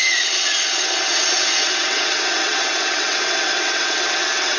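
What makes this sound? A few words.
air compressor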